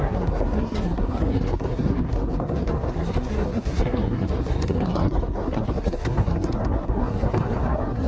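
Heavy wind buffeting on a GoPro Hero 9's microphone as a Pace RC295 mountain bike rolls fast down stony singletrack. Tyres run over gravel, and the bike gives frequent small clicks and rattles as it goes over the rocks.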